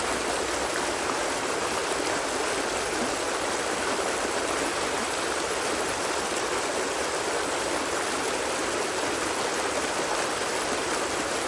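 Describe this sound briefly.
Water flowing steadily, a constant, even rush of sound with no breaks or changes.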